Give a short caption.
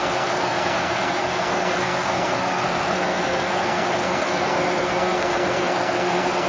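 Kubota DC-108X rice combine harvester running steadily while cutting and threshing rice: its Kubota 3800 diesel engine under working load together with the harvesting machinery, loud and unbroken.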